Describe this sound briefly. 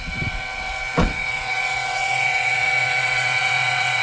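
A portable air compressor running steadily with a high whine.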